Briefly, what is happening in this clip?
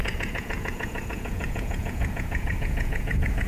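A steady engine running with a rapid, even pulse, over a low rumble that swells and fades.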